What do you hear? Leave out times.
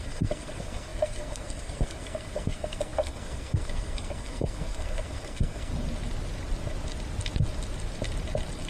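Muffled underwater ambience heard through an action camera's waterproof housing.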